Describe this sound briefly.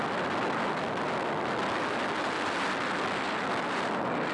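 Steady loud rush of wind buffeting the microphone, mixed with engine and road noise from a moving motorcycle.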